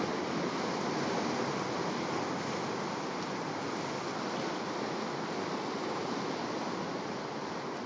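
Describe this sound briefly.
Sea waves breaking on a beach.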